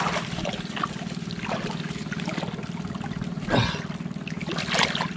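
River water splashing and sloshing around men wading chest-deep, with a few sharper splashes in the second half.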